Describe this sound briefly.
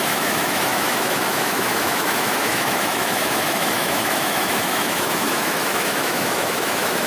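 Shallow rocky river rushing and splashing over boulders: a steady, dense wash of water.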